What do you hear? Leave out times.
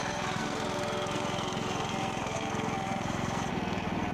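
Wheel Horse garden tractor engine running steadily with a fast, even beat as the tractor drives along.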